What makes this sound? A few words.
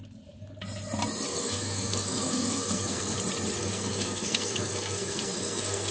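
running water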